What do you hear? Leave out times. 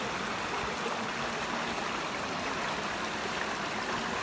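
Shallow rocky stream running steadily over and around stones.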